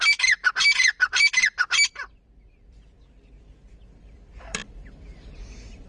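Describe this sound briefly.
Grey francolins calling.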